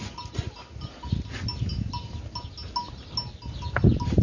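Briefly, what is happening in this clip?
A flock of sheep moving through a dirt-floored pen, with a low shuffling rumble of hooves and bodies.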